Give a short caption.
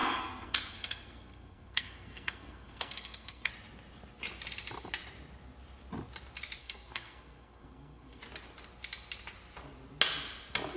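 Ratchet wrench clicking in repeated short runs as the cylinder head bolts of a Polaris Sportsman 500 engine are tightened and loosened in a torque sequence.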